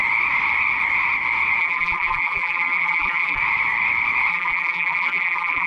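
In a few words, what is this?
frog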